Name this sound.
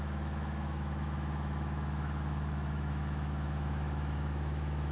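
crane engine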